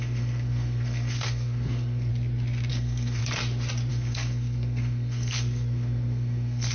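Leafy turnip greens rustling and crinkling in several brief, crisp, irregular rustles as the leaves are handled and laid onto a pile of chopped collard greens, over a steady low hum.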